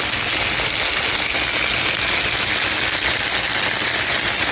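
Chicken pieces frying in oil and their own juices in a skillet, a steady sizzling hiss with scattered small pops.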